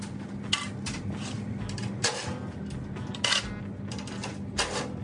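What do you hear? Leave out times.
Metal clanks and clinks from a steel motorcycle shipping crate being unbolted and taken apart.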